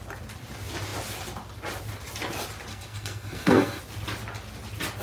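Golden retriever puppies eating from metal bowls on a tile floor: faint small clicks and eating noises, with one sharp knock about three and a half seconds in.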